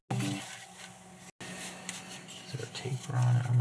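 Rustling and rubbing of a neoprene lens cover being handled and slid over a camera lens hood, with a man's low voice briefly near the end.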